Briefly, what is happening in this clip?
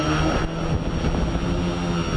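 A multirotor's electric motors and propellers whining steadily, heard from the onboard camera.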